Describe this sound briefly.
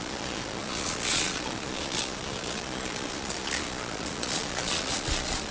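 Paintbrush working on watercolour paper: a handful of short, scratchy rubbing strokes spread through, over a steady low room hum.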